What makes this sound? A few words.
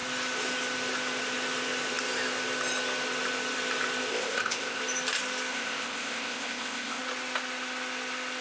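machine hum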